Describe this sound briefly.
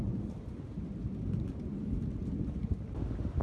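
Thunder rumbling during a night thunderstorm.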